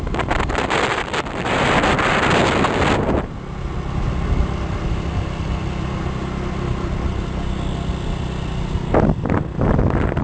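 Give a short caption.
Moving road vehicle on a winding road.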